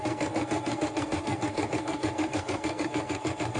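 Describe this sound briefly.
YOKO portable computerised embroidery machine stitching a design.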